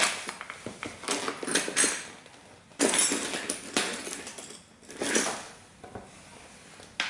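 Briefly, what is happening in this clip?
Dr. Martens Jadon platform boots grinding and stomping on the broken remains of a Bugatti model car.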